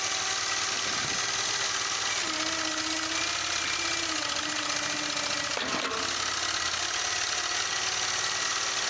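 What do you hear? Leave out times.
Kohler Command 25 hp V-twin engine running the backhoe's hydraulic pump, its pitch sagging and recovering again and again as the boom and bucket are worked under load. A few sharp knocks come through now and then.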